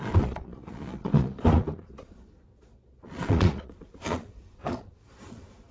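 Drawers being opened, shut and filled as things are put away: a string of about six bumps and knocks, the loudest a little past halfway, with shuffling noise between them.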